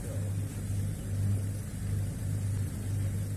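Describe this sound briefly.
Tour boat's engine running steadily while under way.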